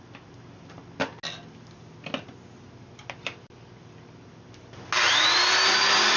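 A few light clicks and knocks as an old tire is worked off a bicycle rim by hand. About four and a half seconds in, a power-driven wire brush wheel starts up with a short rising whine and then runs loud and steady, scrubbing rust off the rim.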